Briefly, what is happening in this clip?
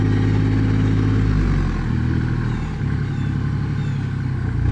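Kubota L39 tractor-loader-backhoe's four-cylinder diesel engine running steadily while the tractor works dirt with its front bucket.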